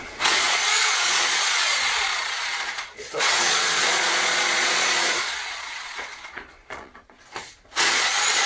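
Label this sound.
drill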